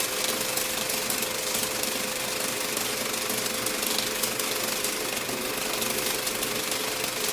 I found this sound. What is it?
Film on old projector
Recorded at the Cineteca in Madrid, Spain. Thank you!
cinema, cinematic, drama, film, movie, projector, technology